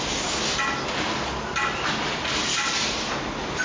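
Heavy cotton jiu-jitsu gis rustling and bodies shifting and sliding on a floor mat as one grappler moves into the mount on the other. A couple of brief squeaks come about one and two seconds in.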